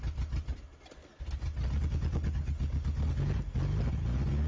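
1994 Geo Tracker's four-cylinder engine being cold-cranked by the starter for under two seconds, then catching and running, with the revs rising from about three and a half seconds in. The cranking gives away bad compression on one cylinder, which the owner takes for a half-dead cylinder.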